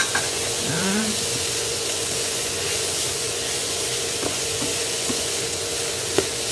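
Cauliflower rice sizzling in a hot frying pan while a wooden spatula stirs and turns it, over a faint steady hum. A sharp knock sounds at the very start, and from about six seconds in the spatula knocks against the pan several times, about three a second.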